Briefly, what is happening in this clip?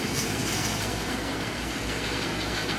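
Boeing 737-800's CFM56-7B turbofan engines at climb power just after takeoff: a steady jet rumble as the airliner climbs away.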